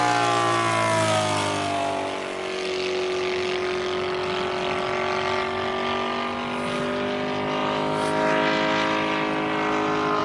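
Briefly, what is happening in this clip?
Kolm IL 155 petrol engine, fitted with a muffler and turning a three-blade propeller, in a large Spitfire model in flight.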